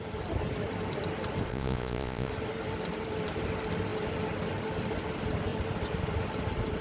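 Truck-mounted borewell drilling rig running steadily, its engine and Doosan air compressor giving a constant hum with a steady mid-pitched tone. Faint irregular crackling ticks sound through most of it and stop near the end.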